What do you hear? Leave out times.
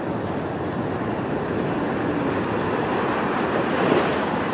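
Ocean surf washing in, with wind buffeting the microphone.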